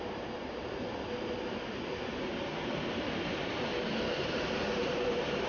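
Class 390 Pendolino electric multiple unit passing, a continuous rush of wheels on rail with a steady hum, growing a little louder and with a higher whine coming in about halfway through.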